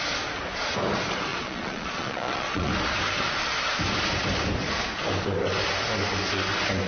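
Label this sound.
room ambience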